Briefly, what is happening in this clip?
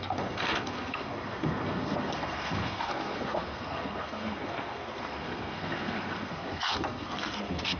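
Water rushing and splashing against the hull of a small sailing dinghy under way, with wind.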